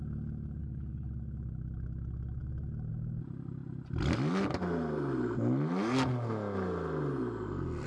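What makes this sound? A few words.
car exhaust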